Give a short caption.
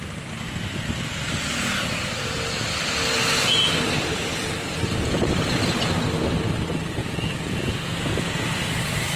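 Road noise from riding a motorcycle across a road overbridge.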